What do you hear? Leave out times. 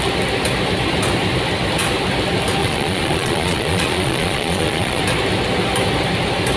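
KAI CC203 diesel-electric locomotive standing with its engine idling, a steady hum. Rain falls throughout, with frequent irregular sharp taps of raindrops.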